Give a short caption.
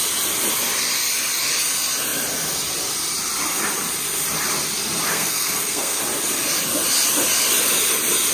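High-pressure washer lance spraying water onto a car's body panels: a steady, dense hiss with spattering.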